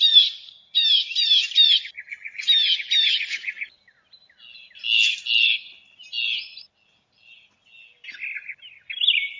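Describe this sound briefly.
Birds calling: a string of separate bursts of quick, repeated chirping and trilling notes, each a different pattern.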